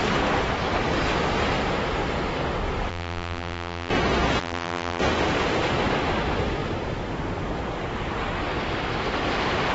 Tamsui District, New Taipei City, Taiwan - Sound of the waves
On the beach, Sound of the waves
Zoom H2n MS+XY
5 January, 16:06